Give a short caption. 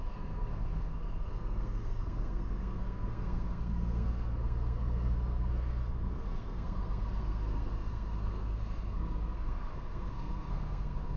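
Car driving on a main road, heard from inside the cabin: steady engine and tyre rumble with a faint constant whine.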